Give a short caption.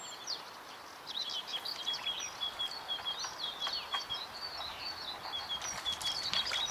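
Small songbirds singing: runs of short, high chirping notes repeating, with a few brief rustles mixed in.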